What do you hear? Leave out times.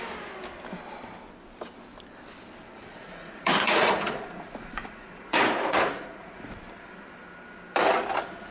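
Metal cookie sheets clattering onto oven racks and wall-oven doors shutting.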